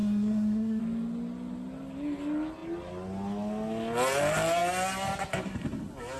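A sports car's engine accelerating away, its pitch climbing for about three seconds, then dropping back after a shift and climbing faster and harsher before the throttle closes. A few sharp pops follow near the end.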